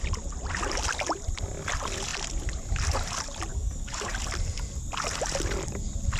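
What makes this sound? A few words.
kayak paddle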